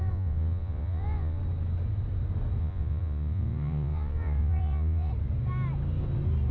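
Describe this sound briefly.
Honda Talon side-by-side's parallel-twin engine running at low, steady revs while driving a dirt trail, its pitch dipping and picking up again a few times with the throttle.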